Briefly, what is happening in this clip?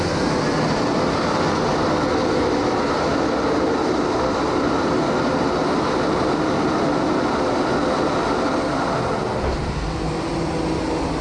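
Cat 740 GC articulated dump truck's diesel engine running at high idle while the hydraulic hoist raises the dump body.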